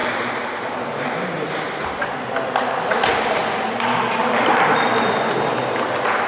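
Celluloid-type table tennis balls clicking off bats and tables, short sharp ticks coming at irregular spacing from rallies at more than one table.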